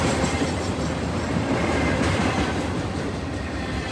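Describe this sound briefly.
A long string of autorack freight cars rolling past at close range.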